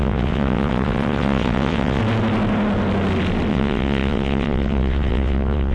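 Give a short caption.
A 1985 Suzuki GS 700 ES motorcycle's inline-four engine running at low speed in slow traffic, amid other motorcycles.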